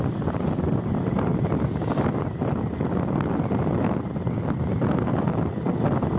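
Loud, steady low rushing of wind buffeting the microphone of a camera carried along a road in a moving vehicle.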